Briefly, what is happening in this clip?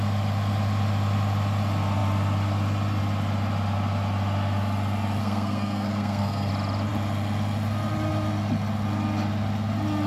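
Case IH 1640 Axial Flow combine's diesel engine running.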